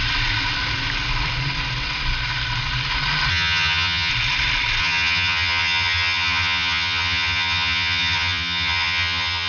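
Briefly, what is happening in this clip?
Steady scraping hiss of edges sliding over hard-packed snow, with wind rumble on the sealed housing of a GoPro HD Hero 960 carried downhill. The sound is muffled and rattly, with a few brief drops in level.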